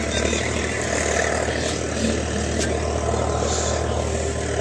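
Steady low drone of a distant engine under faint outdoor background noise.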